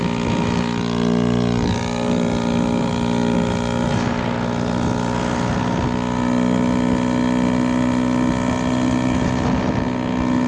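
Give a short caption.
Honda QA50 minibike's small single-cylinder four-stroke engine running at a steady cruising speed.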